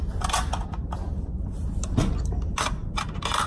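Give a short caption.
About ten sharp metallic clicks and clacks, spaced unevenly, from an AR-15 pistol being worked by hand: magazine and action handled while trying to seat a magazine that the magazine catch will not hold.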